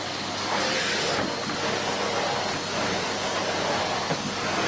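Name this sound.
vacuum cleaner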